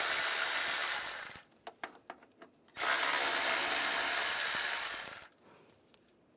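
A power tool spinning a 10 mm socket, running in two steady stretches of about two and a half seconds each as it backs out the two bolts holding a bracket.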